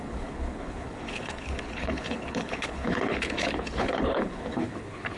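Keys jingling and small clicks and rustles as the driver's door of a Ford Focus is unlatched by its handle and swung open, with a sharp click near the end.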